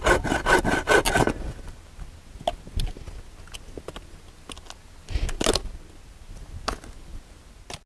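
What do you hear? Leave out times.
Hand saw cutting through a dry stick in two bouts of quick, even back-and-forth strokes.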